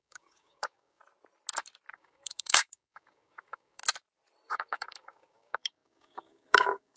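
Scattered clicks, scrapes and knocks from hand work on parts, irregular and short, with a louder, heavier knock near the end.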